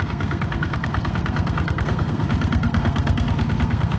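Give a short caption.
Single-cylinder diesel engine of a two-wheel walking tractor running steadily with a rapid even beat, working under load as it hauls a loaded trailer through mud.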